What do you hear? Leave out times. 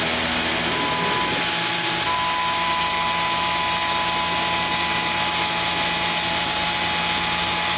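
Benchtop CNC mini-mill's spindle running as a quarter-inch high-speed steel end mill cuts aluminum, with a compressed-air nozzle hissing over the cut.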